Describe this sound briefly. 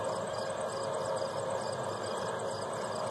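Steady outdoor ambience: a constant low hum and hiss, with faint, evenly repeating high insect chirps over it.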